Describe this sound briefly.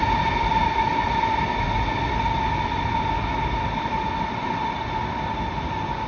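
CRH high-speed electric train's traction motors whining as the train pulls through the station.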